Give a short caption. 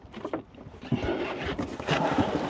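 Cardboard box being opened and handled.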